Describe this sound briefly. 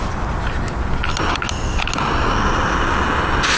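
Two small 'Pyro Head' youth-firework fountains spraying sparks.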